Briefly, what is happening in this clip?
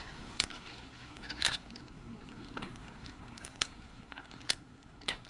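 Small campfire of twigs and dead wood crackling.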